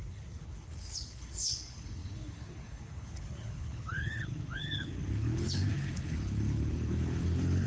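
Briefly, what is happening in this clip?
Short, high-pitched animal calls, often in pairs, each sliding down in pitch.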